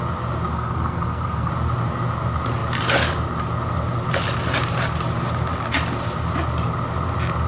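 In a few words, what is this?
food packaging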